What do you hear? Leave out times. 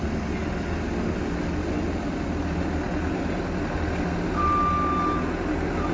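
Dynapac single-drum road roller's diesel engine running steadily as the machine reverses, heard muffled through a car windshield.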